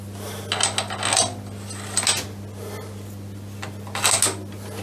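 Steel horizontal milling arbor being handled on the milling machine, giving light metallic clicks and taps in three short clusters, over a steady low hum.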